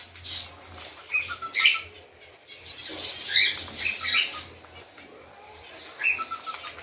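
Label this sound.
bird flock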